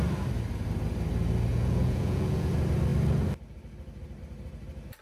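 2015 Chevy Silverado's engine running loud and steady through its straight-piped exhaust with the resonator removed. About three and a half seconds in it drops to a much quieter running sound, then cuts off shortly before the end.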